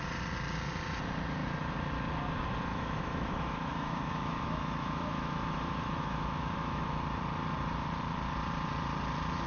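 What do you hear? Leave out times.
Pressure washers running steadily, their motors and pumps humming under the hiss of water jets as muddy bikes are sprayed clean.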